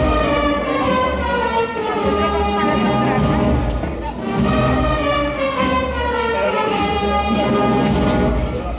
Final March of the easter procession on the streets of Madrid to Iglesia de San Miguel
Night on Sunday the 1th of April
recorded with Zoom H6 and created by Yanti Cornet